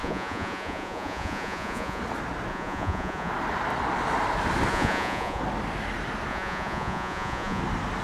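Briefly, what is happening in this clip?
ZSSK Cargo class 742 diesel-electric locomotive working under power as it pulls a freight train away from the station. Its engine drone comes from far off and grows steadily louder as it approaches, swelling and easing a few times.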